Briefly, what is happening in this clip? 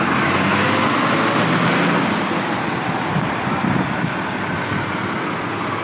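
Emergency vehicle siren wailing, its pitch sweeping slowly up and down several times, over steady city street traffic noise.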